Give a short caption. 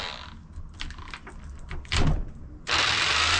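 Handheld Warrior power saw cutting through a PVC pipe fitting.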